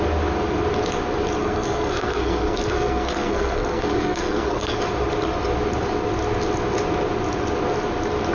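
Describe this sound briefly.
Fingers squishing and mashing rice mixed with potato curry against a plastic plate, with many small irregular clicks and soft squelches, over a steady hum.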